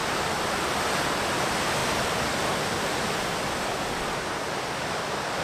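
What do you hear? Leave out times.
Small waves washing onto a cobble beach.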